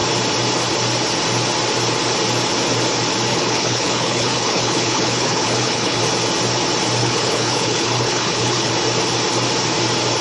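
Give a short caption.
Steady fan and air-pump noise of a 60 W CO2 laser engraving machine working as it engraves wood, with a faint steady whine over it.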